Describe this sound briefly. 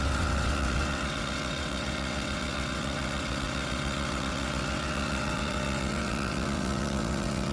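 Dewalt DXCM601's belt-driven, cast-iron twin-cylinder compressor pump and electric motor running steadily, with a few abrupt changes in level.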